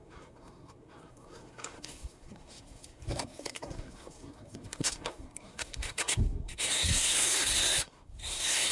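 Cordless drill run in two bursts of about a second each, the motor whining up at the start of each. Before that come light clicks and handling of small hardware.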